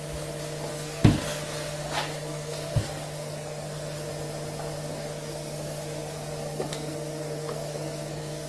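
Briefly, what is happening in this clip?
Steady low electrical hum of room tone, with a few scattered faint clicks and knocks.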